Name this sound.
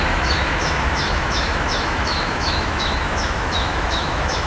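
bird, train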